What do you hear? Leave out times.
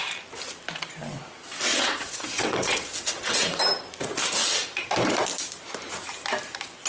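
Corded electric drill boring through a clamped wooden lap joint.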